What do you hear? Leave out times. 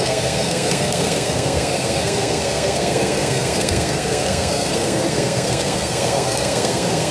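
Model train double-stack well cars rolling past close by: a steady rumble of metal wheels on the rails, with faint light clicks over it.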